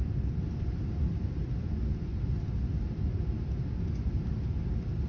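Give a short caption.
Boeing 787-8 cabin noise on the takeoff roll: the engines at high thrust and the wheels on the runway make a loud, steady rumble.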